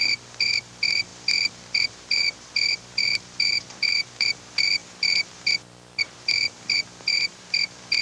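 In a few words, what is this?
cricket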